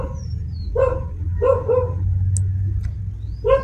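A dog barking in the background, about five short barks spread across a few seconds, over a steady low hum.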